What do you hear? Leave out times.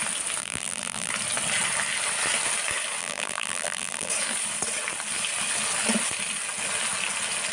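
Sliced onions sizzling as they fry in hot mustard oil in a karahi.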